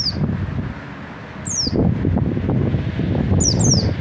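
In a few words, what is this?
white-eye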